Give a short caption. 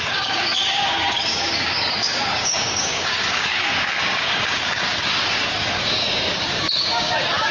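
Basketball bouncing on a hardwood gym floor during play, with scattered knocks against a continuous echoing hubbub of players' and spectators' voices in a large hall.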